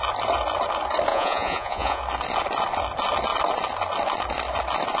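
Dense, irregular crackling rattle and crunching from travel over a rough gravel dirt lane: grit under the wheels or feet and the camera shaking, over a low wind rumble on the microphone.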